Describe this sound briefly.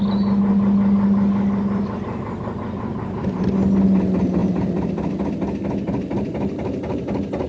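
Narrowboat's air-cooled Lister diesel engine running at low revs as the boat moves under way, an even beat of firing strokes with a low hum that swells and eases several times.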